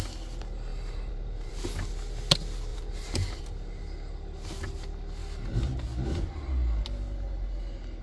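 Car engine revved with the accelerator pedal, a steady low rumble held at one note for the first half, then blipped up and down about six and seven seconds in. A few sharp clicks come through over it.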